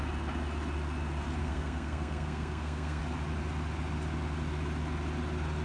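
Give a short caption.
Kubota mini excavator's diesel engine running steadily while it works.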